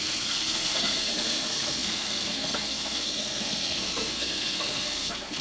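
Steady rush of running water that stops just before the end.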